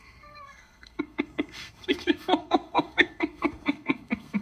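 A person laughing in a quick, even run of short 'ha' syllables, each dropping in pitch, starting about a second in.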